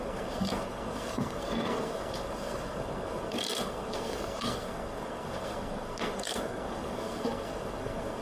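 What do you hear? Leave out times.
A knife scraping on a plate as frozen cake balls are prised off one at a time and set on a wire rack: about a dozen short rasps and light knocks, spread out with quiet between.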